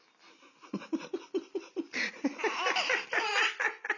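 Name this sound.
laughter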